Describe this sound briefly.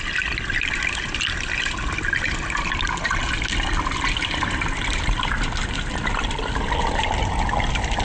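Underwater sound heard through a GoPro's waterproof housing: muffled water with scattered clicks and a few bubbles.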